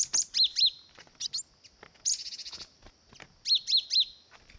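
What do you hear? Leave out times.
Cinereous tit calling.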